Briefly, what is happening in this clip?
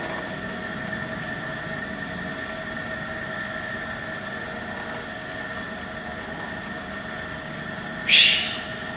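A steady mechanical drone, like a small engine running, made of several held tones.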